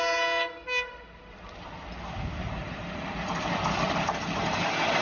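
Horn of an ALCO-built WDG3A diesel locomotive: one blast of under a second, then a short second toot about a second in. After that comes the train approaching at speed, the engine and wheel noise growing steadily louder.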